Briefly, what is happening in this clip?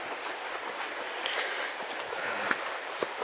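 Footsteps at a steady walking pace on a stony track strewn with fallen leaves.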